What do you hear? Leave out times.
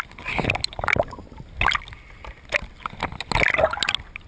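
Sea water splashing, sloshing and gurgling around a camera bobbing at the surface, half in and half out of the water.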